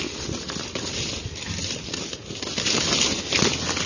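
Mango leaves rustling and crinkling as a hand pushes through the foliage and handles a branch close to the microphone, over a faint steady high hiss.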